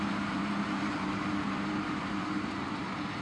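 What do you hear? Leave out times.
John Deere tractor running steadily while pulling a Lely Welger RPC 445 Tornado baler-wrapper through a silage field: a constant engine drone mixed with the baler's mechanical noise.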